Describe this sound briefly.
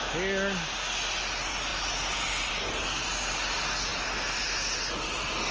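Oxy-fuel cutting torch burning with a steady hiss as it cuts through scrap metal.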